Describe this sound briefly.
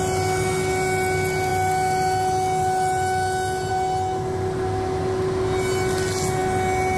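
CNC router machining tenons on timber window rails: the spindle gives a steady high-pitched whine over a hiss of cutting and dust extraction.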